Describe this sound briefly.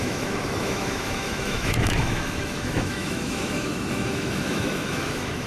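Ocean surf breaking and washing up the beach, with wind on the microphone, a steady rushing.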